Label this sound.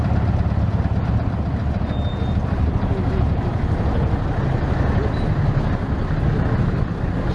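truck engine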